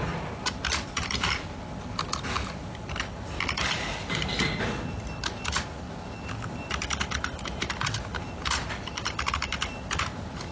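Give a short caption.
Typing on a computer keyboard: faint, irregular keystroke clicks in short runs with pauses between them.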